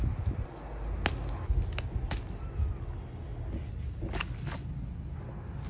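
Garden plants handled during picking: several sharp snaps and rustles of stems and leaves, over a low rumble of wind on the microphone.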